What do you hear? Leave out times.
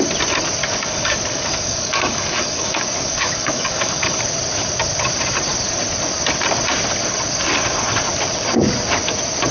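Scattered knocks and taps from hand work on bamboo, over a steady high drone of insects.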